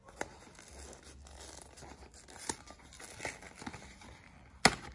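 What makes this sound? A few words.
packaging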